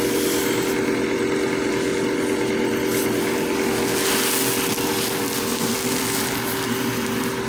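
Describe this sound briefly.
A steady mechanical hum at an even pitch.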